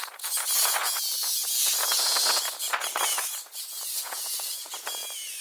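Chainsaw cutting through brush and small limbs in sped-up footage, so its motor whine is high-pitched and glides up and down over a rapid crackle of cutting and snapping wood. The sound grows quieter from about four seconds in.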